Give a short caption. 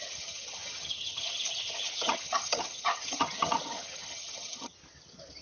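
Small birds chirping throughout.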